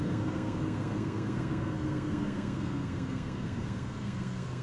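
Heavy goods vehicle's diesel engine pulling the lorry in reverse, heard from the cab: the revs sit higher early on, then ease down gradually.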